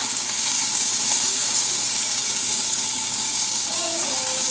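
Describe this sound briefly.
Chicken breasts sizzling in oil in a covered frying pan: a steady frying hiss with a few faint pops.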